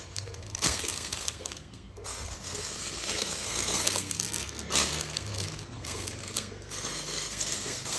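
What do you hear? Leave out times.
Thin plastic shopping bags rustling and crinkling as a hand rummages through groceries inside them, with small knocks and clicks scattered through.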